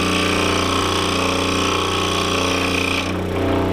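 Scroll saw running, its reciprocating blade cutting through a cherry workpiece: a steady, even mechanical buzz.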